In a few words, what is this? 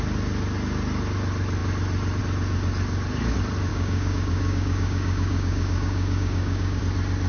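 car engine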